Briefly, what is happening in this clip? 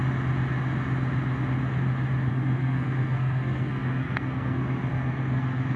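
Claas Lexion 410 combine harvester working through a barley crop.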